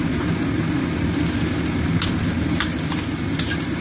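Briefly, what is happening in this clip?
Metal spatula scraping and clinking against a stainless steel wok while egg and vegetables sizzle in the oil, over a steady low background noise.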